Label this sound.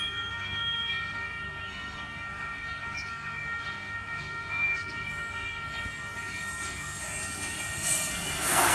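level crossing bell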